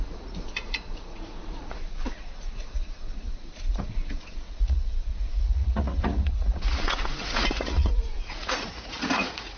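A few light metal clinks, then wooden firewood blocks knocking and clattering as they are stacked into a folding steel fire pit, with the sharpest knocks close together near the end.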